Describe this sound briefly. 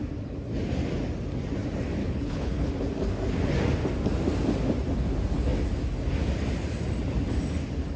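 Freight train of autorack cars rolling past close by: a steady rumble of steel wheels on rail, with occasional clacks as the wheels cross rail joints.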